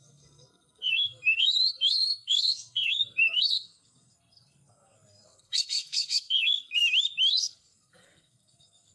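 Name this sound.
magpie-robin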